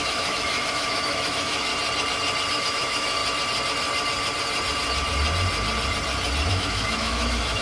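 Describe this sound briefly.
Cylinder boring bar running steadily as it cuts a cylinder of a Chevy small-block V8 block, a constant machine hum with several steady tones over a noisy hiss.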